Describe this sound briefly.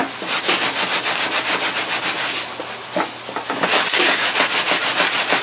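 Hands rubbing a wet, soapy wool felt hat hood back and forth on a non-slip mesh mat, a fast, continuous scrubbing.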